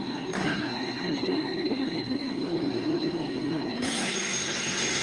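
JR 201 series electric train standing at a platform with a steady hum. About half a second in there is a sharp click, and about four seconds in a loud hiss of air starts and carries on.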